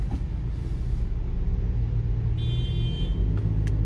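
Car engine and road rumble heard from inside the cabin while driving slowly in traffic, steady and slightly building. A brief faint high-pitched tone sounds about three seconds in.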